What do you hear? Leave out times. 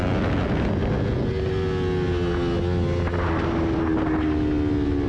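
Motorcycle engine running under way.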